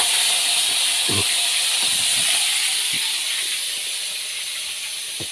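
Shrimp frying in hot oil in a wok: a steady sizzling hiss that slowly grows fainter, with a few light clicks of the spatula on the wok near the start.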